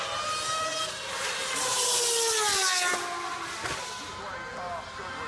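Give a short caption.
McLaren Honda Formula One car's engine running loud at low speed, its pitch wavering up and down with throttle blips.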